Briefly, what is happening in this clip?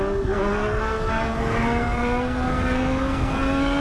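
Motorcycle engine running at road speed under the rider, with wind rush on the microphone.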